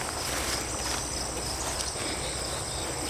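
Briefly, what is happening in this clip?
Insects chirring steadily at a high pitch in outdoor pond-side ambience.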